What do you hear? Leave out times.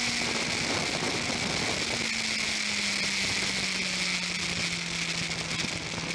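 Onboard sound of a Yamaha R1 sport motorcycle engine on a wet track.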